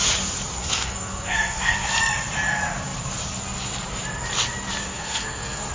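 A rooster crows about one and a half seconds in, and a fainter second call follows around four and a half seconds in. Underneath are a steady high insect drone and the rustle of footsteps through leafy weeds.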